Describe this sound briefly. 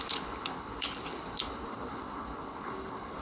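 Thin clear plastic wrapping crinkling and tearing in irregular bursts, with a few sharp clicks, as a jar and its plastic-wrapped scoop are unwrapped.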